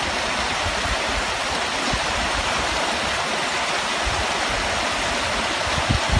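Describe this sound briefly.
Light, steady rain falling on leaves, grass and pavement, an even hiss.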